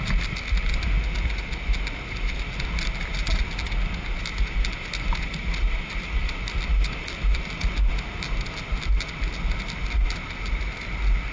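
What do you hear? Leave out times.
Sand cart rolling over beach sand: irregular low bumps and knocks as it jolts over ruts and footprints, over a faint steady whir.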